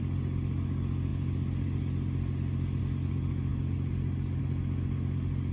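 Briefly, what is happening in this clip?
Steady, unchanging low drone of an idling engine.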